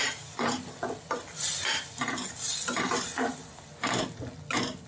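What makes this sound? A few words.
spoon stirring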